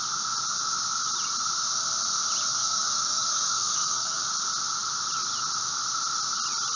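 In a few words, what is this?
cicada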